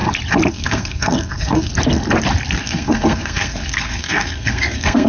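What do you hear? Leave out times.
Water from a garden hose splashing and dripping onto a child's bare feet and a tarp, in irregular small splashes.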